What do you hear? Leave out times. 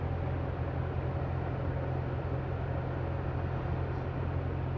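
Cessna 172's piston engine and propeller running steadily in flight, heard from inside the cabin: a deep, even hum under a wash of noise.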